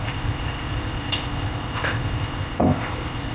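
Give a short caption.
About five separate sharp clicks and taps from small objects being handled at a dining table.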